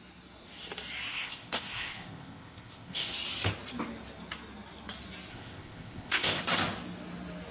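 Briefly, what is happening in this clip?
Hand glass cutter scoring sheets of glass: a few short scratchy strokes, with sharp clicks and knocks of glass and tools on the table.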